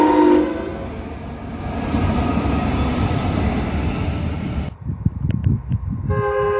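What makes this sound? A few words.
train horn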